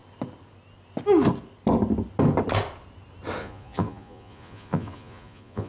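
A door swinging shut with a few loud thunks, followed by slow, spaced footsteps on a wooden floor.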